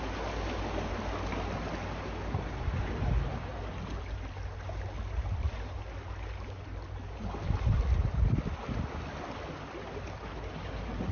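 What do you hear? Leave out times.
Steady wash of sea water lapping against breakwall rocks.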